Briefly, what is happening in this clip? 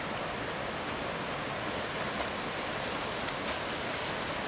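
River water rushing steadily over rocky rapids and small cascades, an unbroken even noise.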